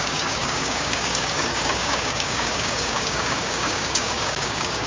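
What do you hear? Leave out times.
Rain falling steadily onto leaves and onto standing water on the ground: a dense, even hiss of drops with many small, sharp drop hits scattered through it.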